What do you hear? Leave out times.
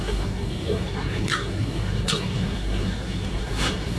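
Two people chewing pieces of cooked chicken, with faint scattered mouth clicks and smacks, over a steady low hum.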